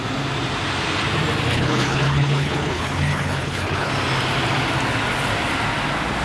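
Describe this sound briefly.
Steady road traffic noise from cars on a town street.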